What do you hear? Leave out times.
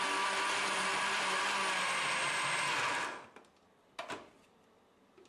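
Countertop blender running steadily as it purées boiled potato.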